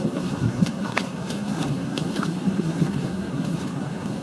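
Wind noise on the microphone over rainwater flooding a driveway, with scattered sharp ticks throughout.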